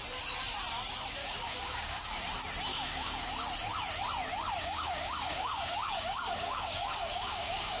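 A yelping siren whose pitch rises and falls about three times a second, growing louder towards the middle and then easing off, over low traffic rumble.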